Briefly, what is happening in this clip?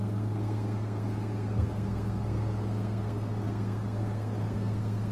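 Steady low hum from a running motor or electrical appliance at an even pitch, with a couple of brief faint clicks.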